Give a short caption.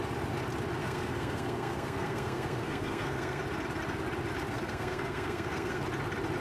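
Motor-driven sugarcane juice press running steadily, its rollers crushing cane as the juice pours out.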